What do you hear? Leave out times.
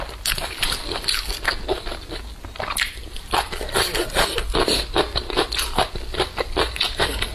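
A person chewing and biting food (pork ribs and green chili peppers) close to a clip-on microphone: a continuous run of crunches and small clicks.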